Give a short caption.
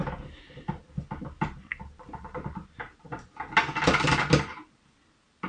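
Hands handling and pulling apart the case of a soldering station, its screws already out: irregular clicks, knocks and scrapes of the housing parts, in several louder bursts.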